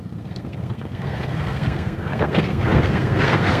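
Wind buffeting the microphone: a rushing noise that grows steadily stronger.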